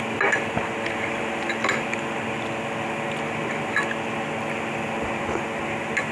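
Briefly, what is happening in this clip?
Close-up eating sounds of lomi noodle soup.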